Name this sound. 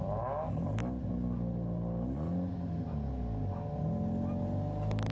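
race car engine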